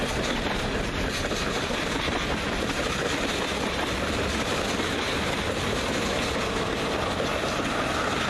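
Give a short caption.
Freight train cars (covered hoppers) rolling past at close range: a steady, even rumble of steel wheels on the rails.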